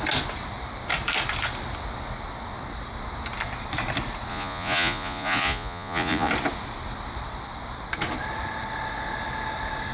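Denon DRM-800 cassette deck being loaded: plastic clicks and clacks of the eject button, the cassette door and a cassette being pushed in and the door snapped shut, the loudest snaps about four and a half and five and a half seconds in. Near the end a button click, then the tape transport runs with a steady whine.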